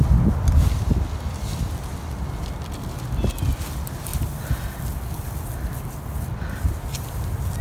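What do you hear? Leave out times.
Crustacean meal sprinkled by hand onto potting soil in a plastic container, giving a faint patter and a few light ticks over a low, uneven rumble.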